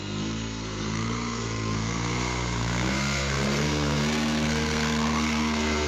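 Honda TRX400 quad's single-cylinder four-stroke engine revving hard close by as the quad is spun around. The pitch climbs and wavers, is held highest for about two seconds, then drops back near the end.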